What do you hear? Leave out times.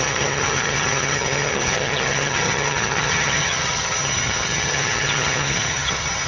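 Insects chirring with a steady high thin tone and small scattered chirps, over the faint low rumble of diesel-electric freight locomotives (a class 33 leading two class 35s) approaching slowly.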